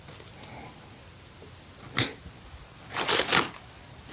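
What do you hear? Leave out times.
Hand pruning shears snipping through thin quince branches.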